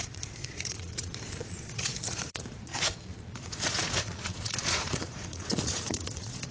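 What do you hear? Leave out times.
Dry leaves and twigs rustling and crackling underfoot, in irregular scattered bursts.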